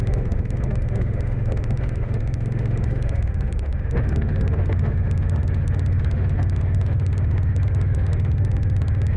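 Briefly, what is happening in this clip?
A road vehicle driving at a steady cruising speed: a constant low engine and road drone that does not change.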